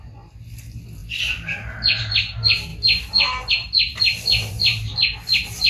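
A bird chirping repeatedly in a steady series of short, falling chirps, about three a second, starting about one and a half seconds in after a quieter opening.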